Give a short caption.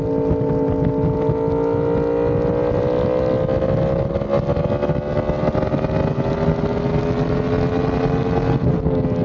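Yamaha R1M crossplane inline-four with an SC Project exhaust running at a steady cruise under light throttle.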